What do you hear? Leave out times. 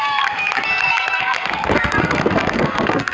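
A referee's whistle blown in three short blasts.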